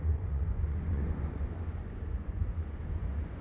Kastrup, Danmark - Plane taking off
Recorded at "Flyvergrillen" in December 2011 with a Zoom H2.